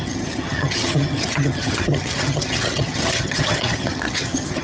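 Wooden spoon stirring thick cornbread batter in a mixing bowl, with irregular light knocks of the spoon against the bowl.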